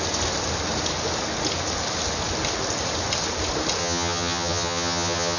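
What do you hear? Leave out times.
Gentle rain falling steadily: an even hiss with faint ticks of single drops.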